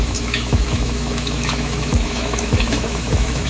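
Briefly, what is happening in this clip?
Green plantain chunks frying in hot vegetable oil in a small skillet, in the first fry for patacones. The oil bubbles with a steady sizzle, broken by frequent short sharp clicks and pops.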